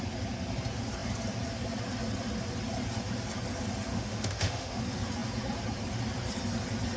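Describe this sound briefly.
A steady low hum runs under a skillet of stir-fry cooking on the stove. A silicone spatula stirs the pan.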